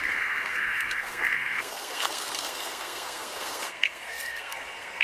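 A crow gives three long, harsh drawn-out caws, then a radio-tracking receiver gives two short beeps about a second apart near the end as it picks up a tagged animal's transmitter.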